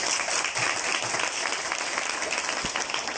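Audience applauding: many hands clapping at once in a dense, even patter.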